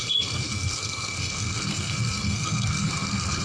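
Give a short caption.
A metal spatula clinks and scrapes in a pan of thick curry. After a short break comes a steady rushing noise like water from a tap.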